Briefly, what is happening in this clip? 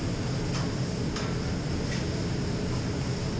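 Steady loud rush of a commercial kitchen exhaust hood and food sizzling on a large round flat-top Mongolian grill. Scattered clacks and scrapes of the griller's long metal tools against the griddle run through it.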